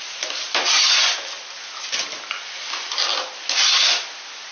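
Kitchen knife blade scraping chopped onion across a plastic cutting board, two longer scrapes with a few small knocks between them, as the pieces go into a stainless steel pot.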